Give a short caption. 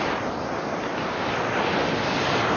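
Surf breaking and washing up on a sandy beach, a continuous rushing noise, with wind buffeting the phone's microphone.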